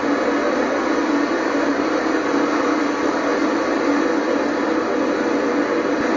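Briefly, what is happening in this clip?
Loud, steady rushing roar of hurricane wind, heard from inside a flooding house.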